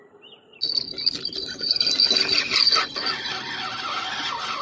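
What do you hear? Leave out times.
A few faint bird chirps.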